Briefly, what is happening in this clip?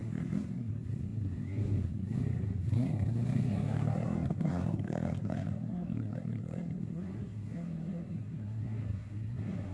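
Two dirt bikes climbing past one after the other on a rough trail, their engines revving up and down as the riders work the throttle.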